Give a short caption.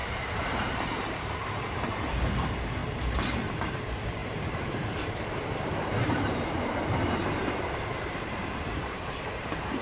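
Intermodal freight train's container wagons rolling past, a steady rumble of wheels on rail with scattered clatter.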